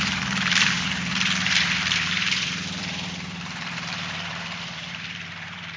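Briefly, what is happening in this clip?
The twin radial engines of a PBJ-1J (Marine B-25 Mitchell) 'Devil Dog' go to takeoff power for its run down the runway.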